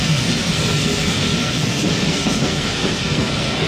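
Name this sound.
steam train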